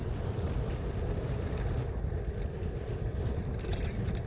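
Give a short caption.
Steady wind rush on the microphone of a camera on a moving bicycle, with road traffic faintly under it and a few light clicks and knocks from the ride.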